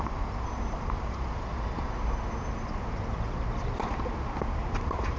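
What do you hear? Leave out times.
Tennis ball being hit with rackets and bouncing on a clay court: a few faint knocks early on.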